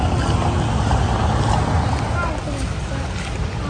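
Outdoor ambience of walking through a garden: a steady low rumble of wind on the microphone, with a few faint short chirps and faint voices in the background.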